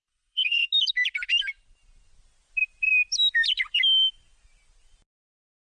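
Bird chirping: two short phrases, each a few whistled notes followed by a quick run of chirps, about two seconds apart.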